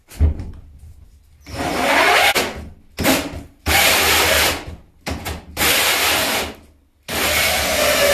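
Ozito cordless drill driving a large hole saw through a plasterboard ceiling in about half a dozen short bursts of cutting, the longest near the end, enlarging an existing downlight hole until the cut-out piece comes free.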